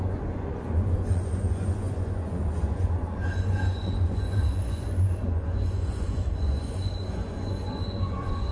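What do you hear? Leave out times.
Toronto Rocket subway train running through the tunnel, heard from inside the car: a steady low rumble.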